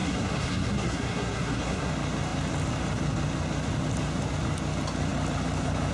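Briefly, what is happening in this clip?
Heavy rain.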